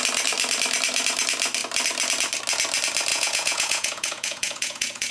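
Wind-up chattering-teeth toy clattering across a hard tabletop: a rapid, even run of clicks.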